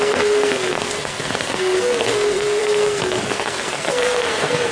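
Steady rain falling on a lane and the trees around it, with many separate close drops ticking. Underneath runs a thin held tone that steps slowly up and down in pitch.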